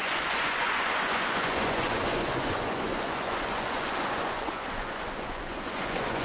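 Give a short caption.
Ocean surf.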